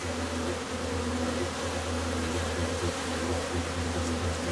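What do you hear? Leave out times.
Yellowjackets buzzing in a dense, steady drone.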